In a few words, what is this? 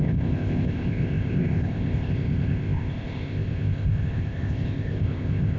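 freight train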